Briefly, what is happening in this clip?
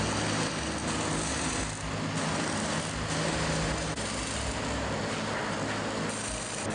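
Continuous metal-fabrication shop noise: a steady low machine drone with a hiss over it.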